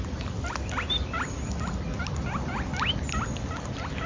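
A quick series of short, rising squeaky chirps, two or three a second, over a steady low rumble.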